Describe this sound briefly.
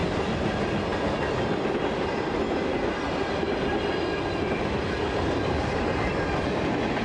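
Freight cars (tank cars, gondolas and boxcars) rolling steadily past: a loud, constant rumble of steel wheels on rail with clickety-clack from the trucks and a faint high squeal from the wheels.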